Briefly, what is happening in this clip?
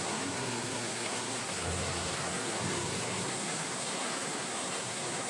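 Rapids of a boulder-strewn mountain river rushing and cascading over rocks in a steady, loud wash of white water.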